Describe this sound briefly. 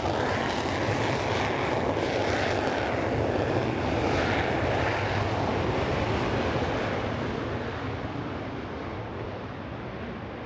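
F-16 fighter's jet engine running in afterburner through the takeoff and climb-out, a loud steady roar.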